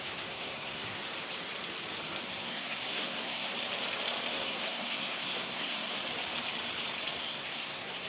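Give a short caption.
Heavy rain pouring down steadily, with water streaming off a roof edge.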